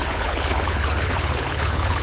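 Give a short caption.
Flowing river water, a steady rushing stream.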